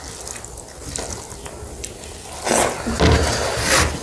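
Mostly quiet, then a few short, soft eating noises from about three seconds in, as rice and fried brinjal are eaten by hand off steel plates.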